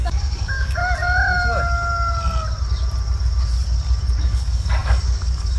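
A rooster crowing once: one long, drawn-out call starting about half a second in and lasting about two seconds, over a steady low rumble and a faint, steady high whine.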